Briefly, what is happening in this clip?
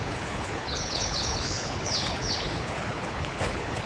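Small songbirds singing faintly over quiet forest ambience.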